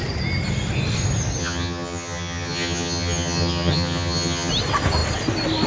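Outdoor summer ambience: several songbirds chirping with short, quick rising and falling calls throughout, over a steady low rumble.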